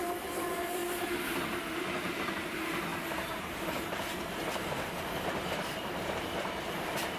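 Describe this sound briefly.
Diesel-hauled container freight train passing close by at speed.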